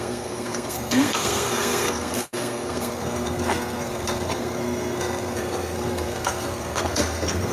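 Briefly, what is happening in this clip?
Automatic jar labeling machine running.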